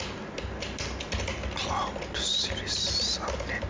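Typing on a computer keyboard: a run of quick, light keystrokes.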